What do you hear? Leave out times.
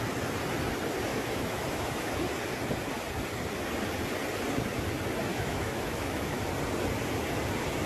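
Steady rushing of fast, turbulent dam outflow water churning past a concrete ledge.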